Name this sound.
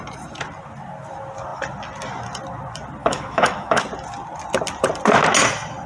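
pry bar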